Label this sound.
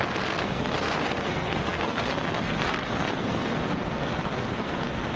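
rc plane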